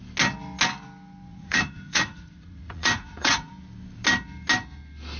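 A hammer striking the face of a 2006 Honda Odyssey's rear brake rotor to knock it loose from the hub it is stuck to. Nine sharp blows come in quick pairs, one pair about every second and a half, each blow with a short metallic ring.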